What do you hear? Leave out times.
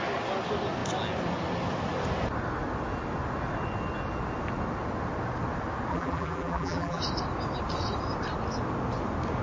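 Steady outdoor street ambience of distant traffic and engine hum, with indistinct voices in the background.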